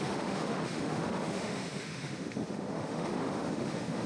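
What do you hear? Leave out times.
Wind rushing over the microphone mixed with skis scraping across packed, groomed snow while skiing downhill. It grows steadily louder as speed builds.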